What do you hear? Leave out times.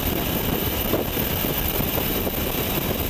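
UH-60 Black Hawk helicopter heard from aboard in flight: the steady, dense rumble of its rotor and twin turbine engines, with faint steady high-pitched whines over it.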